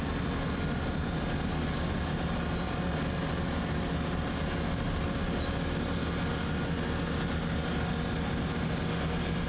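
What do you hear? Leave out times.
Large industrial dumper's machinery running: a loud, steady mechanical drone with several constant hum tones and no change in pace or pitch.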